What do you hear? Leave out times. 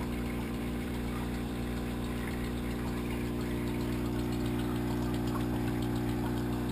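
Aquarium pump humming steadily, a low mains-type hum with several fixed tones.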